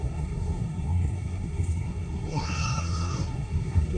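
Steady low rumble of an open shuttle cart driving along a paved road. A single short, high cry that falls a little in pitch comes about two and a half seconds in.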